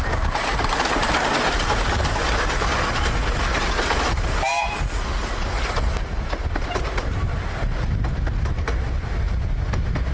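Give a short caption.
15-inch gauge miniature railway train running along the track, with wheels clicking over the rail joints over a heavy low rumble.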